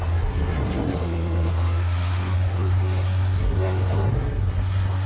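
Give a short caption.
Boat running at speed over choppy sea: a steady low engine hum under wind buffeting the microphone.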